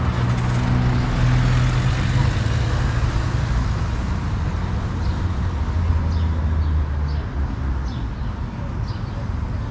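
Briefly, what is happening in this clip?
Steady running noise of a moving vehicle: a low motor hum that shifts slowly in pitch over a rumble.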